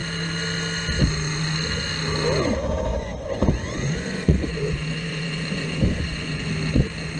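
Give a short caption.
Caterpillar 235 hydraulic excavator's diesel engine running steadily under work, with about half a dozen sharp knocks or clanks at irregular intervals.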